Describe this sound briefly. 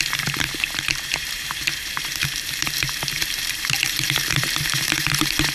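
Waterfall water falling onto a GoPro camera: a steady hiss of falling water with dense, irregular taps of drops striking the camera.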